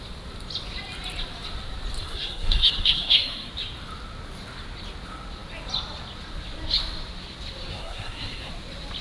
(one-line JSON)
{"title": "大恩公園, Tainan City - in the Park", "date": "2017-02-18 14:40:00", "description": "The sound of birds, Playing snooker", "latitude": "22.97", "longitude": "120.21", "altitude": "26", "timezone": "GMT+1"}